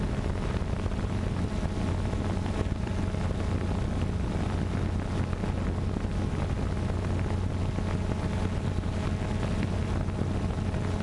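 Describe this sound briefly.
A camera drone's motors and propellers running with a steady hum, mixed with wind noise on the onboard microphone.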